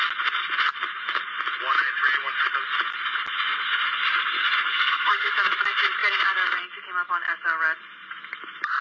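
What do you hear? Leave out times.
Police two-way radio traffic with narrow, tinny bandwidth: hiss with voices too garbled to make out.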